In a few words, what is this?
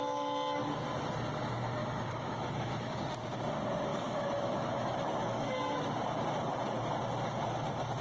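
train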